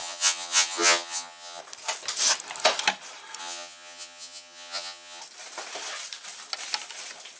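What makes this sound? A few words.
tool handling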